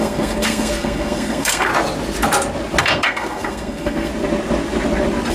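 Bakery room noise: a steady hum with a few sharp knocks and clicks, a short clatter of them about two and a half seconds in.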